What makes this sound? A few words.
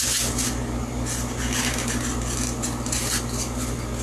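marker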